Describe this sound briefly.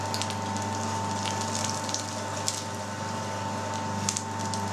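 Electric meat grinder running steadily, grinding blanched pork cheek through a fine 2 mm plate.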